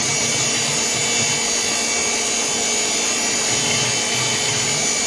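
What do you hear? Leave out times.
VAX 4000-100A minicomputer running under power: a steady whir from its cooling fans and drives, with a constant high whine and a hum beneath. A low rumble comes and goes irregularly as the machine works through its OpenVMS startup.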